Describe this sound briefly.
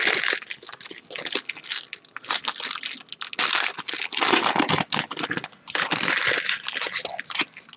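Foil and clear plastic trading-card pack wrappers crinkling and tearing as packs are ripped open by hand, in quick, irregular bursts.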